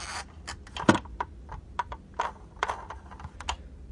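Irregular light clicks and scratches from fingers handling a 1/24 scale diecast car close to the microphone, gripping and turning its body and tire.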